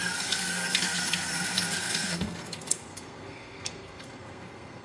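Kitchen tap running into a sink, turned off about halfway through; a few light clicks and clinks follow.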